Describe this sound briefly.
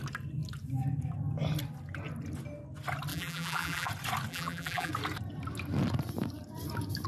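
Muddy water sloshing in a steel bowl and pouring off into a tub in splashes and dribbles, as jewellers' gold-bearing dust is washed and the clay rinsed away from the heavier gold.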